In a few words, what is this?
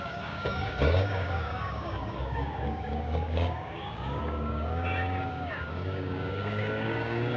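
off-road vehicle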